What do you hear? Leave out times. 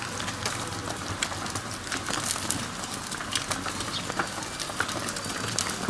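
Irregular light taps and clicks, scattered unevenly over a faint steady background.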